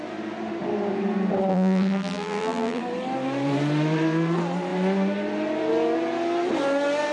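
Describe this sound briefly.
Ferrari XX-programme track cars' V12 engines accelerating hard, the pitch climbing through each gear and dropping sharply at every upshift. Several cars follow one another, so the runs of upshifts overlap.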